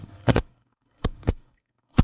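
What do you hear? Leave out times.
Clusters of sharp clicks from a computer mouse being clicked close to the microphone, with a low mains hum that comes in along with each cluster and cuts out between them.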